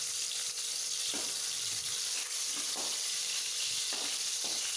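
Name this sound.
frying pan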